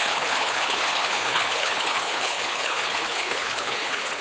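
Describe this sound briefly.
Theatre audience applauding.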